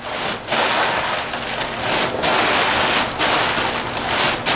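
Foil party balloon crinkling and rustling as it is squeezed and handled at the mouth, in a string of noisy bursts about a second long each.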